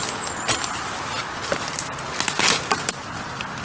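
Footsteps crunching through dry leaf litter and twigs, with several sharp snaps and crackles between about two and three seconds in.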